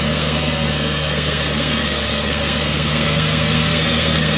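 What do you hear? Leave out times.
Yanmar EF 494 tractor's diesel engine running steadily as the tractor works a muddy rice paddy.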